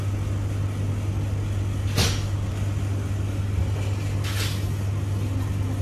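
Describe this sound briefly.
A steady low hum.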